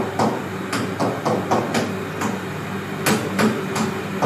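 Pen tapping and scraping on an interactive display's screen while writing, a string of irregular light clicks a few each second.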